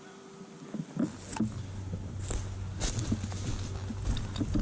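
Footsteps crunching through dry leaf litter and twigs on a forest floor, in an irregular run of steps. About a second in, a low rumble on the microphone sets in and stays as the pace picks up.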